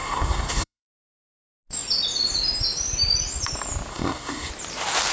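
A faint trickle of a small spring, broken by about a second of dead silence at an edit. After it comes quiet woodland background with a few brief high bird chirps, and a single sharp click about three and a half seconds in.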